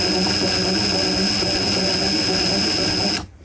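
JSD Hope cordless brushless impact wrench spinning freely at its lowest working speed, about 120 RPM, without hammering: a steady motor hum with a high-pitched whine. It stops about three seconds in.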